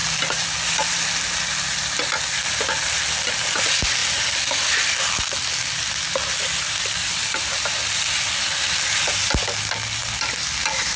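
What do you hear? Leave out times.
Freshwater eel pieces frying in oil with spice paste in a nonstick pan: a steady sizzle. A metal ladle scrapes and taps against the pan while stirring.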